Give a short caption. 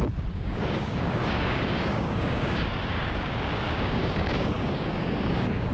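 Wind noise from the airflow of a paraglider flight rushing and buffeting over the microphone, loud and gusty.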